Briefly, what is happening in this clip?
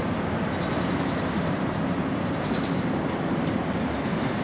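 Twin General Electric CF6 turbofans of a Boeing 767-300ER at takeoff power as it climbs out after departure, a steady low rumble.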